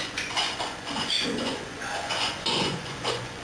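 Metal clicks and clinks of a split pin being worked out of the float-arm pivot of a brass ballcock, with a sharper metal knock about two and a half seconds in and another just before the end.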